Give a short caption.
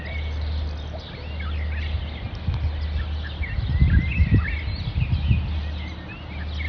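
Dawn chorus of many small birds chirping, short overlapping chirps and twitters throughout.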